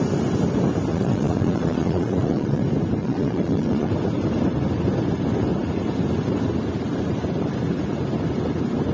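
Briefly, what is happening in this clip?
Wind buffeting the microphone of a motorcycle riding downhill, a steady low rumble.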